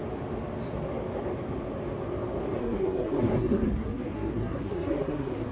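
Running noise of an Alstom MOVIA R151 metro train heard inside the passenger car while it cruises between stations: a steady rumble with a low droning tone, growing a little louder about two and a half seconds in.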